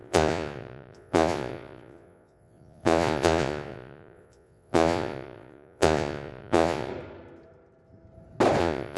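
Glock 17 Gen 5 MOS 9mm pistol firing nine shots in an indoor range, some single and some in quick pairs, each crack followed by a long echoing ring-out off the range walls. The last shot empties the magazine and leaves the slide locked back.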